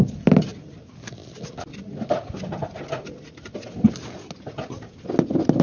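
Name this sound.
animal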